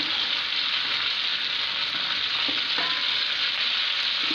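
Potato chunks sizzling steadily in hot oil in a metal karahi, fried brown and done, with a few light clinks of a steel ladle against the pan as the pieces are lifted out. The sound cuts out for a moment at the very start.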